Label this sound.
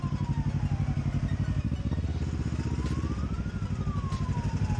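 police siren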